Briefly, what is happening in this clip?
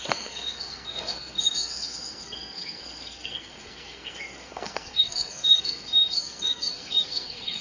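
A chorus of woodland songbirds singing in spring: many short chirps and trills over one high note repeated in quick, steady dots.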